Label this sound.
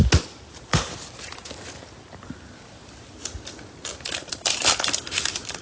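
foil wrapper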